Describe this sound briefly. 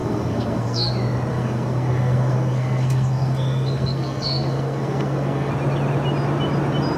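Outdoor ambience: birds chirping several times, short high falling notes, over a steady low hum and background noise.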